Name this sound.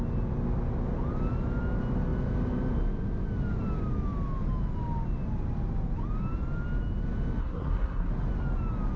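siren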